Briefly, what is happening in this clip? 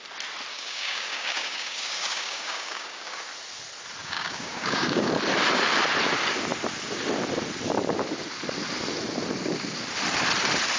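Wind buffeting the microphone of a camera carried by a moving skier, mixed with the hiss and scrape of skis on packed snow.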